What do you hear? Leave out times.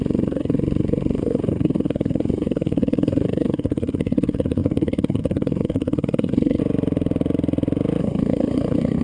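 Dirt bike engine running steadily under throttle while riding a trail, its note shifting as the rider works the throttle.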